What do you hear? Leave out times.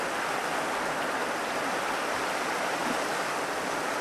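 Steady rushing of a shallow mountain river flowing over rocks, even and unbroken throughout.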